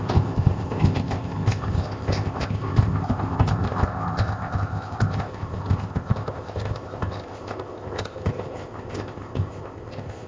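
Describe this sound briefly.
Bachmann G-scale Thomas the Tank Engine model locomotive running on track and pulling trucks: a steady motor and wheel hum with many small clicks from the wheels crossing rail joints.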